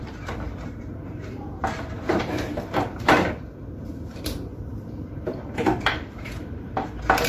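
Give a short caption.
Scattered small clicks and light metallic clatter from hand tools desoldering push-button switches off a fan's circuit board.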